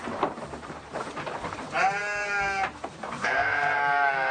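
Sheep bleating: two long bleats, the first about two seconds in and the second near the end, with light rustling and knocks before them.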